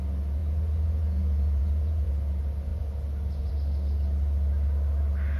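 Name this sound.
rumble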